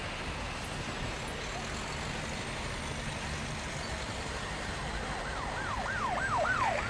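Steady city street traffic noise, with an emergency-vehicle siren yelping in about five quick up-and-down sweeps about five seconds in, followed by a heavy engine rumble swelling briefly.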